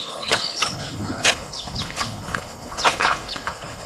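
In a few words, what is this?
knocks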